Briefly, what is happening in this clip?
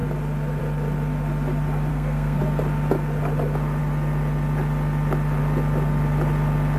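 Steady electrical mains hum with a thin high whine, over a faint, indistinct outdoor background and tape hiss, typical of an old analogue videotape recording.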